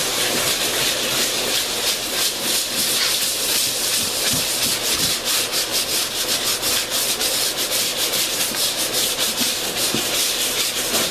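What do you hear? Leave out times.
320-grit wet/dry sandpaper on a rubber sanding block, wet sanding cured primer on a canvas canoe hull by hand: a steady scratchy rasp of rapid back-and-forth strokes.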